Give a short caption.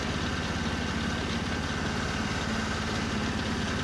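Engine of a 7¼-inch-gauge BR Class 03 outline model diesel shunter running steadily as the locomotive travels along the track.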